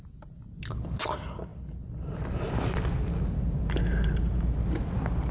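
Close-up chewing of a crispy fried chicken tender, with a few sharp crunches between a half and one seconds in. A low rumble builds underneath in the second half.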